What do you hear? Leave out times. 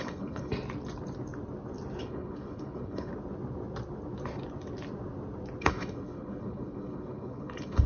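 A person chewing a mouthful of spaghetti carbonara, with wet mouth sounds and a few short sharp clicks and smacks scattered through, over a steady low hum.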